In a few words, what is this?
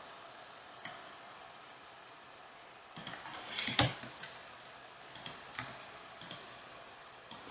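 computer keyboard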